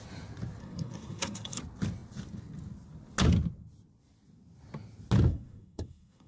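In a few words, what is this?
door panel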